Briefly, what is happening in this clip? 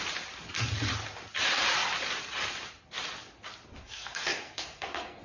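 Folded paper slips rustling and crinkling in irregular bursts as a hand stirs through a heap of them and draws one out.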